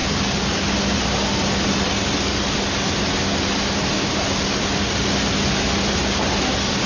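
Steady industrial background noise: an even rushing hiss with a constant low hum. The pour of molten iron makes no distinct sound above it.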